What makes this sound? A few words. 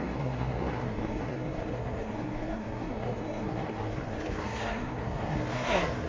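vehicle horn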